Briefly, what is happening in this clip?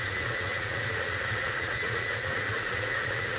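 Harsh noise wall: a loud, dense, unchanging wall of distorted static, with a thin steady high whistle and a low hum inside it.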